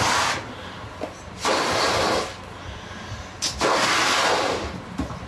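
A person blowing up a rubber balloon: three long puffs of breath into it, about two seconds apart.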